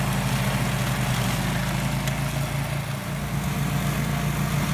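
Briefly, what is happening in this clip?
Walk-behind gyrobroyeur (rotary brush mulcher) engine running steadily under load while it cuts through tall dry grass and brush.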